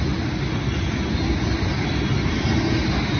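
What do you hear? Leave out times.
CSX freight train of empty oil tank cars rolling past at close range, with a steady clatter of wheels on rail.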